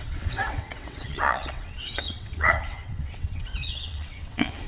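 A dog barking faintly a few times, separate short barks, with birds chirping faintly.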